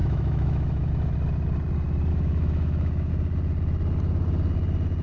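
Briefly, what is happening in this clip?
Harley-Davidson Street Bob's Stage 1 Milwaukee-Eight V-twin running steadily as the bike is ridden at an even pace, a deep pulsing exhaust note.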